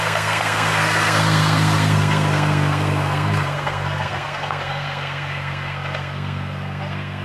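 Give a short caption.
Siemens Desiro diesel multiple unit approaching on the track.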